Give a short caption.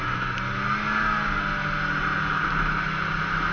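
Polaris Indy snowmobile engine running under way.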